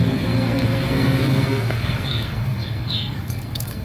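Low play growling from a dog wrestling with another dog, strongest in the first two seconds and then fading.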